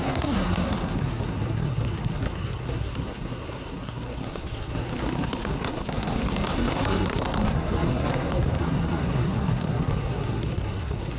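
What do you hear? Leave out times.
Yamaha Bruin ATV's single-cylinder four-stroke engine running under way, its pitch rising and falling over and over as the throttle is worked.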